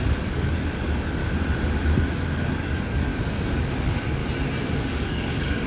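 Diesel double-decker buses running as they pull past close by, a steady deep engine rumble over city-centre traffic.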